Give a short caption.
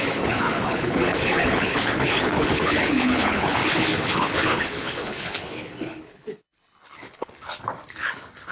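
Two dogs play-fighting, with dog play noises and scuffling.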